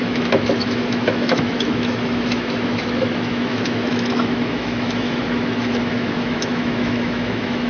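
Light, scattered clicks and rattles of hands working wiring harness leads and plastic connectors, over a steady low hum.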